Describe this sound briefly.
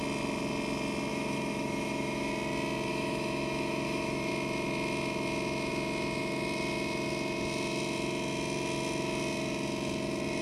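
A boat's engine running steadily under way: a constant drone with several held tones that does not change in pace.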